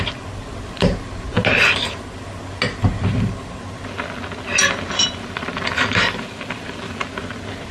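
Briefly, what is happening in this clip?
A metal spoon stirring and scraping egg mixture against the sides of an earthenware pot as the steamed egg begins to set.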